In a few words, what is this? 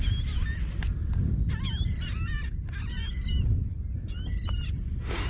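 bird flock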